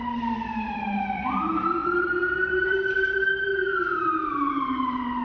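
An emergency vehicle's siren in one slow wail. The pitch sinks, jumps up about one and a half seconds in, holds, then slowly falls again, and it cuts off suddenly near the end.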